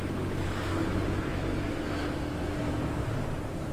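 Steady low rumble of street traffic noise, which cuts off suddenly near the end.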